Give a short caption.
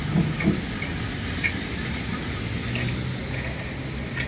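Steady low hum of road traffic coming in through an open window.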